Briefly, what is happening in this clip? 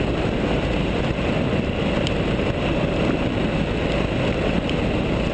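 Motorcycle riding at a steady pace on a gravel road, heard from a camera mounted on the bike: engine, tyres on loose gravel and wind blend into one steady, loud rumble.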